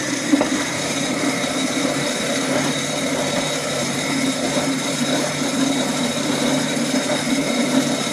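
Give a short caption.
Electric stand mixer running, its motor working flour, water and oil into a dough, with a steady whine and a few light knocks.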